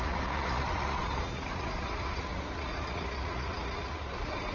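Mercedes-Benz heavy diesel truck engine running steadily, a low even drone.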